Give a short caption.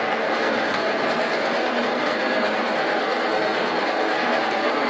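Bowl-type olive-slitting machine driven by a corded electric drill, running at a steady speed with an even whirring hum, as green olives are fed through it to be slit.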